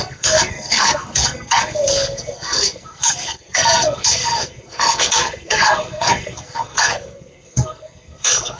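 A spoon scraping and clinking in a frying pan while stirring chopped mushrooms and onions, in irregular strokes about twice a second that stop near the end.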